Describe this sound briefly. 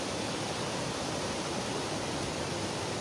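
River water rushing over flat rock ledges in shallow cascades and rapids.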